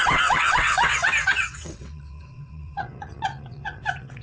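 A man laughing hard. Loud, rapid bursts of laughter break off about two seconds in, and after a short lull a string of short high-pitched laughs follows.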